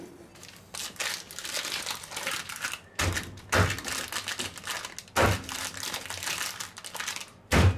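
Foil and paper chocolate-bar wrappers crinkling and rustling as they are torn open and handled, with a few sharp knocks along the way.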